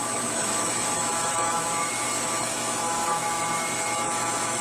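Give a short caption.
CNC milling machine spindle running, with a small end mill cutting detail into a 52100 tool-steel coin die: a steady high-pitched whine over several steady lower tones.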